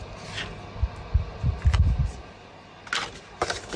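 Craft-table handling sounds: a few low bumps past the middle, then two short scratchy rustles as a sheet of cardstock is picked up off the cutting mat.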